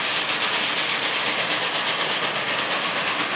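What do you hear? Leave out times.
Steam whistle of 2-8-0 steam locomotive No. 734: a chime chord of several close tones, blown in two long blasts, a quick short one and a final long blast, the pattern of a grade-crossing signal.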